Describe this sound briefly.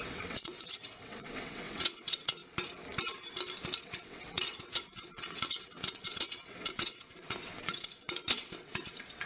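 Popcorn popping in a glass-lidded pan on a hotplate: a steady sizzle with sharp pops.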